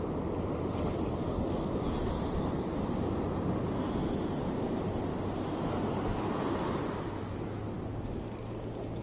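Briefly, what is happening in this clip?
Wind buffeting the microphone over surf washing on the shore.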